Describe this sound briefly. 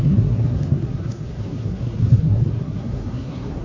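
Thunder rumbling and rolling almost without pause, swelling and fading, over steady rain.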